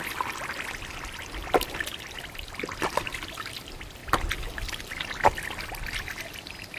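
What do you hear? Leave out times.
Hands groping through shallow muddy water for mussels and snails: irregular splashing, trickling and dripping.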